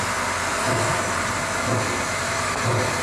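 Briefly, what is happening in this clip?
East Broad Top narrow-gauge 2-8-2 steam locomotive starting its train at walking pace, with a steady hiss of steam from its open cylinder cocks. Its slow exhaust chuffs gradually quicken as it gets under way.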